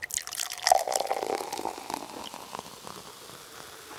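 A few light clicks, then cider pouring and fizzing for about two seconds, easing into a faint steady fizz.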